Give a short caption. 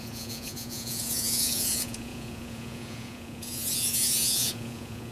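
Tojiro white steel No. 2 petty knife stroked edge-trailing across a Shapton Pro 1000-grit whetstone.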